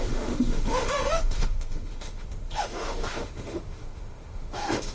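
Zipper on a fabric slide-out shower enclosure being pulled shut in three strokes, its pitch wavering up and down with each pull.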